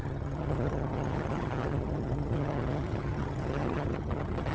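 A motorcycle riding along at road speed, heard as a steady, dense rumble of wind buffeting the helmet-mounted microphone over engine and road noise.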